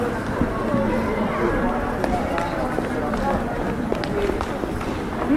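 Street ambience of passers-by: indistinct voices in conversation, scattered footsteps on stone paving, and a steady low city background noise.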